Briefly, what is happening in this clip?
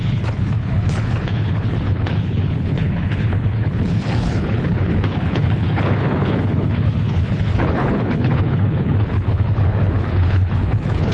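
Battle sounds: a continuous din of shell explosions and artillery fire, a steady deep rumble under many sharp blasts and cracks.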